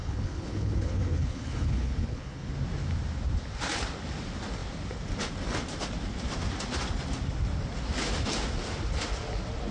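Wind rumbling on the microphone while chickens in a coop make low calls. Several short sharp clicks come from about three and a half seconds in.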